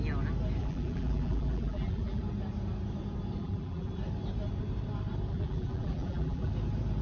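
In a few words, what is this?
bus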